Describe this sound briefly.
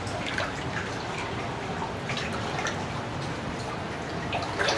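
Water dripping and trickling inside a flooded mine tunnel.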